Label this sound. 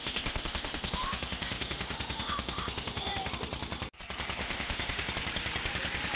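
engine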